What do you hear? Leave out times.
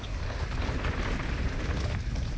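Mountain bike rolling fast down a dirt trail: a steady low wind rumble on the microphone over the tyres crunching on dirt and leaves, with scattered rattles and clicks from the bike. Late on comes one sharp knock.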